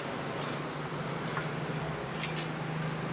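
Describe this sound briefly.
Steady street traffic noise.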